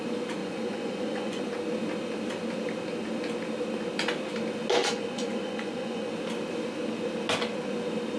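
Steady hum of a running 486 PC with faint ticking throughout. Two sharp clicks break it, one about four and a half seconds in and a lighter one about two and a half seconds later, as the diagnostic screens are worked through.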